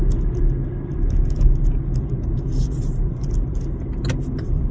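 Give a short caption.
Steady low rumble of a car's engine and tyres on the road, heard from inside the cabin while driving.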